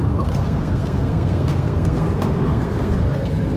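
Outdoor walking ambience: a steady low rumble on the phone's microphone, footsteps on a paved path about twice a second, and faint distant voices.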